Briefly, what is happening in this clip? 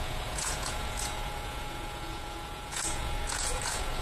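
Stickerless 3x3 speed cube being turned by hand: faint, irregular plastic clicks, about eight, as its layers are snapped round in a quick sequence of face turns.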